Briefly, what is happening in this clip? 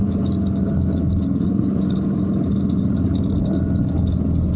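Motorcycle engine running steadily at a cruising speed of about 45 km/h, a constant low drone mixed with wind and road noise.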